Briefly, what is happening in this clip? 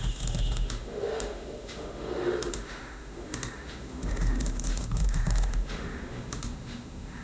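Computer keyboard typing: separate keystrokes, irregularly spaced.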